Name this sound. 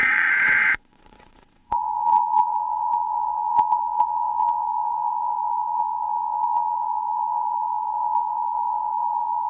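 emergency alert tone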